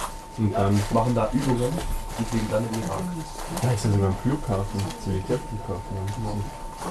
train from munich to rosenheim, passengers
passengers talking in the train, especially two army conscripts reflecting on their work. recorded june 6, 2008. - project: "hasenbrot - a private sound diary"
Vaterstetten, Germany